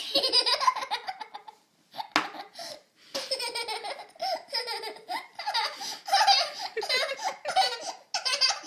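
A young girl laughing hard in repeated fits of giggles, with short breaks between bursts.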